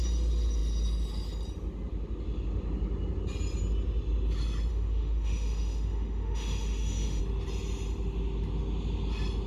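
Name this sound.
passenger train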